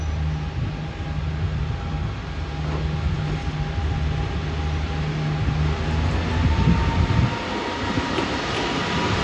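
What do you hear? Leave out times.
A pair of KiHa 40 diesel railcars pulling out of a station.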